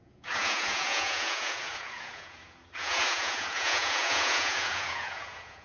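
Corded hand-held angle grinder run twice in short bursts, its disc spinning with a loud hissing whir that starts suddenly and fades away over about two seconds each time.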